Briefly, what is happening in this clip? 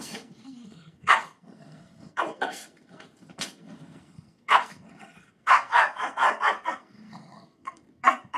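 A small Pekingese dog barking excitedly in play at a ball held in its face.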